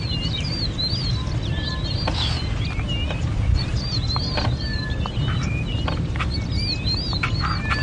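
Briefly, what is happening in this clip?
Wild birds singing: high, wavy chirping phrases repeat over and over.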